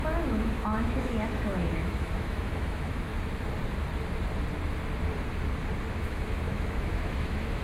中山區成功里, Taipei City - Walk to MRT station
Walk to MRT station, Traffic Sound
Please turn up the volume
Binaural recordings, Zoom H4n+ Soundman OKM II
Taipei City, Taiwan, 16 February 2014, 19:18